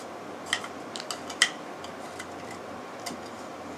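A handful of small clicks and taps from the parts of a HOBO Waterproof Shuttle being handled as its circuit board is fitted back into the grooves of its case. The loudest click comes about one and a half seconds in.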